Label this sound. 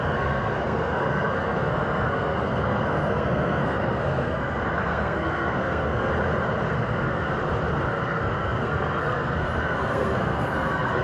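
freight train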